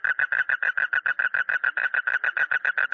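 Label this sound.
toad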